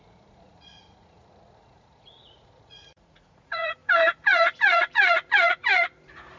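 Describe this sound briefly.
Wild turkey calling.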